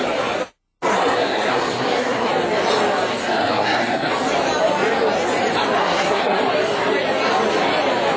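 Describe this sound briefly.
Crowd chatter: many people talking at once in a large banquet hall, a steady hubbub of overlapping voices.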